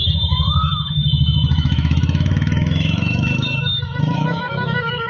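Many motorcycle engines running together at low speed, some revving. Steady horn tones sound over the engines from about two and a half seconds in.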